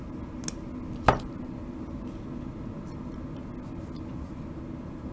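Side cutters snipping a plastic header strip into single pieces: one sharp snip about a second in, with a fainter click just before it and a few light ticks after, over a steady low hum.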